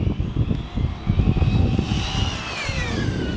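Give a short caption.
Radio-controlled cars racing on asphalt, their small motors whining up and down in pitch as they speed up and slow down in repeated passes, over low wind rumble on the microphone.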